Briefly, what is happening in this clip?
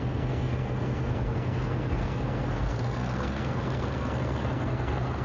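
Tractor engines running at a tractor pull: a steady low drone from tractors idling close by, mixed with the pulling tractor working under load down the track.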